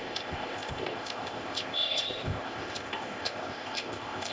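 Eating sounds: scattered sharp mouth clicks and smacks from chewing chicken feet, and wet clicks of fingers mixing rice into curry gravy on a metal plate, over steady background noise.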